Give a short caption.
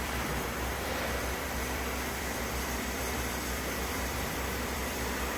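Hydraulic power pack's electric motor and pump running steadily with a low hum while the pusher's cylinders slowly extend, their speed set by a flow control valve.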